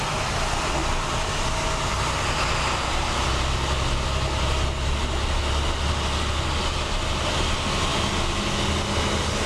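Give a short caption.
Inside a large truck's cab while driving on wet pavement: a steady low engine drone under tyre and road noise.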